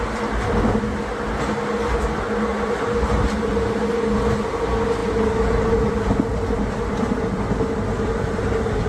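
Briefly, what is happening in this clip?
Indian Railways passenger train running at speed, heard through an open coach door: a loud, steady rumble of wheels on the track mixed with rushing air.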